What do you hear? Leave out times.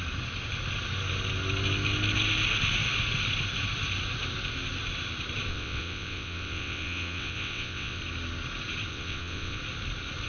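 Kawasaki ZRX1200's inline-four engine running under way over a steady rush of wind.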